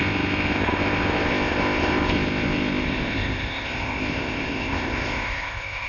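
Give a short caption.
Twin-cylinder adventure motorcycle being ridden up a gravel mountain road, heard from on the bike. The engine note rises and dips as the throttle opens and closes, with gravel crackling under the tyres.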